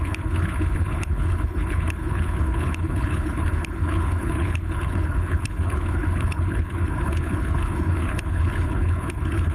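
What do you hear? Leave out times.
Steady loud rumble of wind and road vibration picked up by a GoPro Hero 2 clamped to a bicycle's seat post as the bike rolls along asphalt, with many small knocks and rattles running through it.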